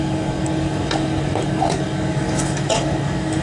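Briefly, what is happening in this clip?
Steady hum of the space station's fans and equipment. Over it come a few clicks and clacks of food packs being handled at the rehydration station.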